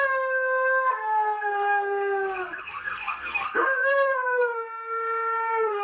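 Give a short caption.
Saluki howling in three long, drawn-out howls.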